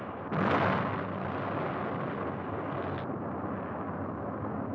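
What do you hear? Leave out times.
Explosion of an SM-65C Atlas missile: a rush of noise builds.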